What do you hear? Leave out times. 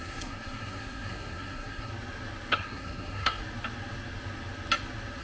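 Kitchen knife cutting a block of butter into cubes on a wooden cutting board.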